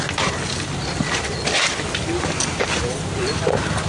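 Scattered crackles and clicks of dry leaves and litter as macaques step and shuffle through them, with a brief squeak near the end.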